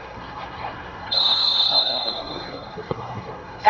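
Referee's whistle blown once for about a second, signalling that the penalty kick may be taken. About a second later comes a faint short thud of the ball being kicked.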